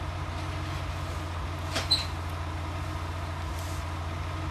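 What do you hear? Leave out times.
Porsche 911 (993) air-cooled 3.6-litre flat-six with Varioram intake idling steadily.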